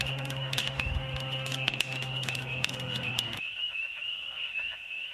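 Campfire wood crackling and popping over a dense chorus of frogs calling in rapid, high, repeated chirps, with a steady low hum underneath. About three and a half seconds in, the crackling and hum cut off and the frog chorus continues alone.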